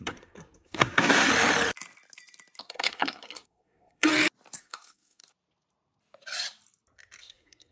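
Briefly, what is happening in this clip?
Kitchen food-prep sounds: a run of sharp knocks and clicks.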